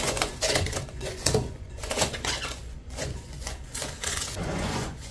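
Plastic cling film being stretched over a glass mixing bowl of dough, crinkling and crackling irregularly.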